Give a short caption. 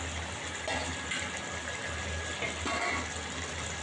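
Bata fish curry simmering and bubbling in a pan.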